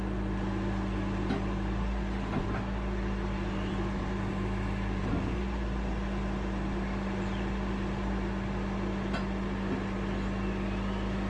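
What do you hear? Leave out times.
Gas-powered cut-off saw running at full speed with a high whine, its diamond blade cutting through the old concrete sidewalk.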